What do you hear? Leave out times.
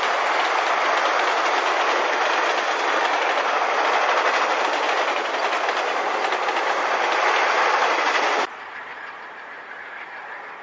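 Amtrak passenger train passing close at speed.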